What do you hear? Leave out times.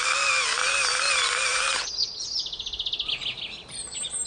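Small birds chirping on and off.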